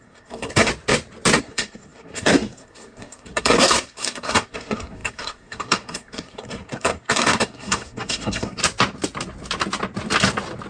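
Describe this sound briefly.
Thin plastic optical film sheets and the diffuser plate of an LED TV panel being lifted off and handled by hand: irregular crackling, clicks and clatter of the stiff plastic.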